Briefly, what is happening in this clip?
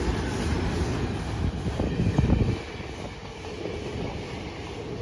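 Steam locomotive approaching and passing at speed.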